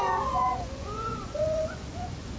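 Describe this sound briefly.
Rhesus macaques calling.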